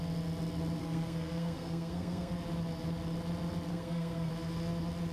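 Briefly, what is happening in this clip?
Quadcopter's electric motors and propellers humming loudly, heard from the GoPro mounted on the aircraft itself, with a steady high whine above the drone.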